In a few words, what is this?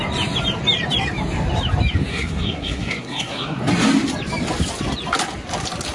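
chicken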